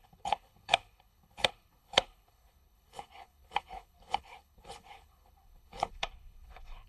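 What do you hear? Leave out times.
Kitchen knife chopping an onion on a wooden cutting board.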